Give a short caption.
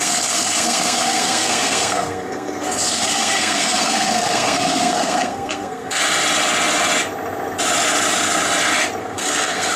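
A hand turning tool cuts a spinning spruce-pine-fir blank on a wood lathe, making a loud, steady scraping hiss of shavings coming off the wood.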